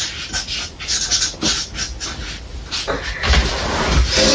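Felt-tip marker writing on flip chart paper: faint scratchy strokes, a few short ones at first, then a louder run of strokes near the end.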